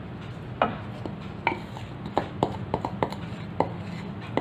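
Wooden spatula tapping and scraping against the rim and inside of a glass bowl as the spiced oil tempering is scraped out into the pan: about ten short, sharp knocks at uneven intervals.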